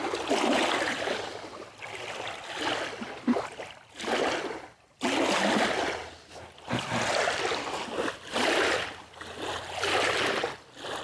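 Small waves washing onto a pebble-and-sand beach, each wash swelling and fading every second or two.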